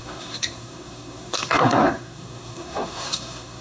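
Cooking pot being handled: a clatter of several knocks a little under two seconds in, with a few light clicks before it and one more small knock near the end.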